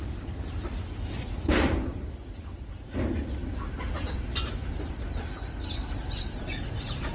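Chickens clucking and calling faintly in the background, with one sharp knock about two seconds in as the loudest sound, over a low rumble.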